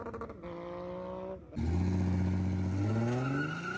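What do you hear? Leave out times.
Toyota Mark X's V6 drifting in circles.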